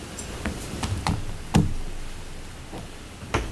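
About half a dozen light knocks and taps scattered through a pause, the loudest a little under two seconds in: objects and papers being handled on a meeting table near the microphones, over a faint room hum.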